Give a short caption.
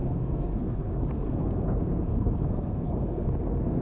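Steady wind rush and rumble on the microphone of a camera riding on a moving electric scooter, with a few faint rattles and ticks from the ride.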